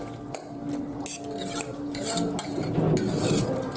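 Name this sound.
spoon and bowl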